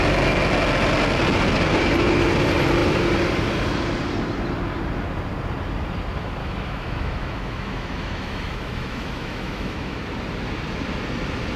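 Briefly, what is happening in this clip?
Diesel tractors drive past one after another, engines running and tyres on the tarmac.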